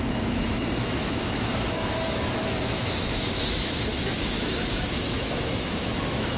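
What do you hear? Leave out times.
0 Series Shinkansen train pulling out along the platform and running past, a steady rumble of wheels on rail with a low hum and a faint high whine.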